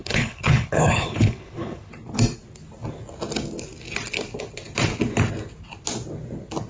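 Hands working at a fabric ballistic panel to dig out a bullet lodged between its layers: irregular rustling and scraping of the cloth with many sharp clicks.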